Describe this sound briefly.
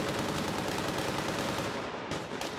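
Many machine guns firing at once from a crowded firing line: dense, continuous full-auto fire with bursts overlapping so closely that they never break.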